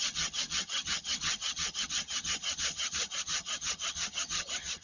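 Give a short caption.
Hand saw cutting through a fallen wooden branch in rhythmic back-and-forth strokes.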